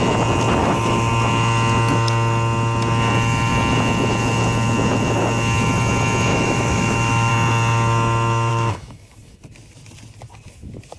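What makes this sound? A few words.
electric hum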